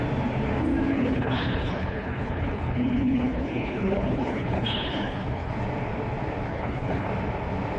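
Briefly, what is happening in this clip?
Steady low rumble of an underground Métro station.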